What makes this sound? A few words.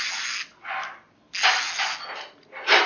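wind-up toy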